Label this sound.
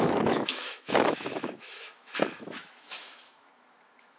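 cleaning spray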